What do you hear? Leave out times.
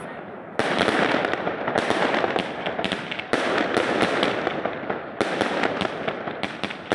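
Fireworks going off in rapid succession.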